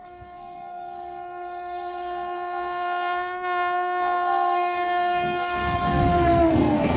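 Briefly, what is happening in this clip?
An Indian Railways express train's horn sounds long and loud as the train approaches.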